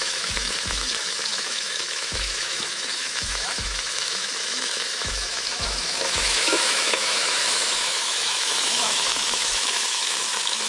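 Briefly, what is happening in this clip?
Pot cooking over an open wood fire.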